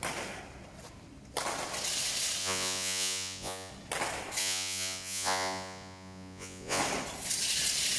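Badminton rally: rackets striking a shuttlecock back and forth, a string of sharp hits roughly a second apart, each echoing in a large sports hall.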